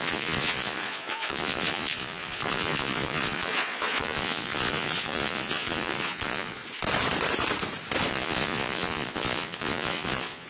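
Sustained gunfire: many sharp shots in quick succession, including bursts of automatic weapon fire.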